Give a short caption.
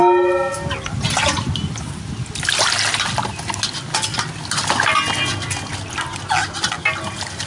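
Hands swishing and splashing vegetables in water in an aluminium basin.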